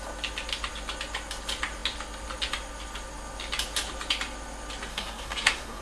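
Computer keyboard typing: a quick, irregular run of faint key clicks as lines of code are entered, with one louder keystroke near the end.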